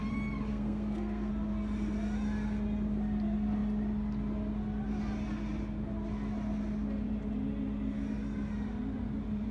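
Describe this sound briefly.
Steady low drone of a cruise boat's engine machinery, with one constant humming tone over a low rumble.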